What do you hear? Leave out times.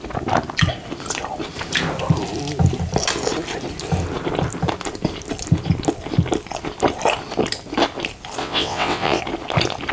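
Close-miked eating of a double cheeseburger: bites and steady chewing, a dense stream of small wet clicks and smacks.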